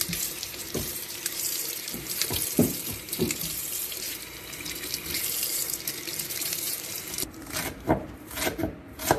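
Kitchen tap running into a stainless steel sink while green onions are rinsed under the stream. About three-quarters of the way in the water gives way to a knife chopping on a wooden cutting board, several quick chops.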